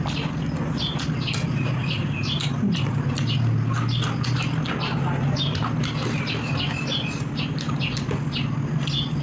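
Close-miked eating sounds: chewing and sharp lip smacks, a click every fraction of a second, as rice and grilled chicken are eaten by hand. A steady low hum runs underneath.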